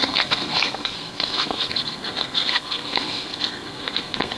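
A small paperboard box of staples being opened and handled by hand: faint, scattered crinkles and light clicks of card.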